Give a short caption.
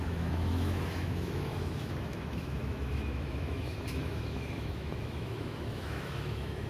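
Street traffic noise, a steady low rumble of vehicles on the road.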